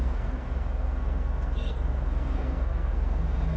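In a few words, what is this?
diesel engine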